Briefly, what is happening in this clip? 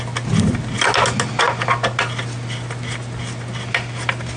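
Small metal screws clicking and tapping against the metal cover of a Kirby vacuum's base as they are set and started by hand.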